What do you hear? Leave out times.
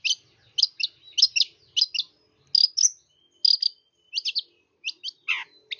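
Long-tailed shrike (cendet) singing. First come a few separate short downslurred notes.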